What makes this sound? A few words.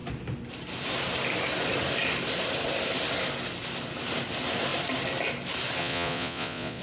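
plastic bag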